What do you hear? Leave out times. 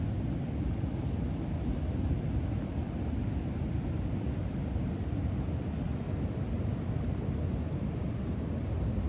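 River in full flood, fast muddy water rushing in a loud, steady, deep noise.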